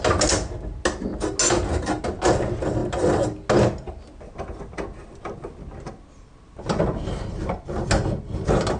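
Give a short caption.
Metal parts of an antique mechanical horse racing game clicking.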